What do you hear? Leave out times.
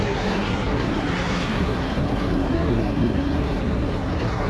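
Strong wind buffeting the body-mounted camera's microphone during a high-speed wingsuit flight, a loud steady rush with low rumble.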